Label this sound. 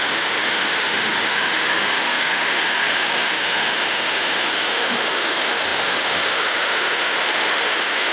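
steam locomotive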